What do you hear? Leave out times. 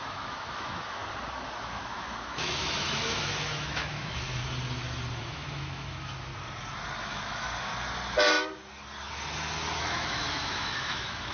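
Heavy diesel trucks passing close by, their engines rumbling.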